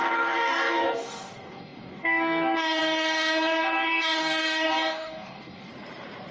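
Air horns of vintage EMD E- and F-unit diesel locomotives sounding two long multi-note chords. The first ends about a second in, followed by a short hiss of air, and the second runs from about two to five seconds in. After that, diesel engines keep running with a steady rumble.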